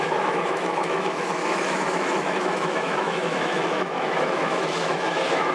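Model trains running on a model railway layout: a steady mechanical running noise with no breaks.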